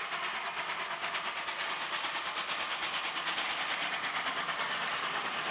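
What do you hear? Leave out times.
Mikado steam locomotive 141.R.1244 approaching under steam, its running sound growing steadily louder throughout.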